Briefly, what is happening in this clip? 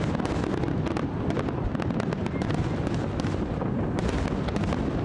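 Large fireworks display going off continuously: a dense crackle of many sharp cracks over a steady low rumble of bursts.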